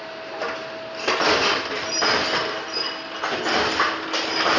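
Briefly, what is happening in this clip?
Ladder tube expanding and crimping machine at work on aluminium ladder tubes.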